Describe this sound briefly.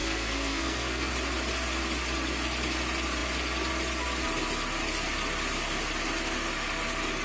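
Engine-driven threshing machine running steadily under load as it threshes mustard stalks, with a low hum under a dense whirring rush.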